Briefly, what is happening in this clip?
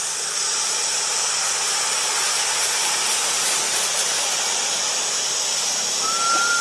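Steady high-pitched hiss of forest ambience.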